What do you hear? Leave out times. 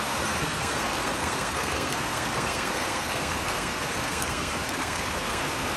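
Steady rain falling.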